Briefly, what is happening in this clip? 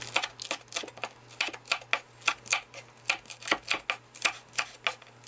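Kitchen knife chopping on a wooden cutting board.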